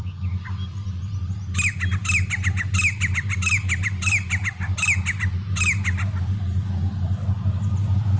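Grey francolin calling: starting about one and a half seconds in, a run of rapid falling notes in quick repeated groups, lasting about four and a half seconds. A steady low hum runs underneath.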